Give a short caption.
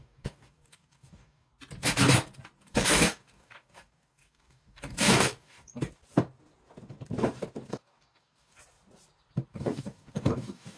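Intermittent knocks, thunks and scraping from wardrobe parts and drawers being handled and fitted into an IKEA PAX cabinet, in short irregular bursts with pauses between.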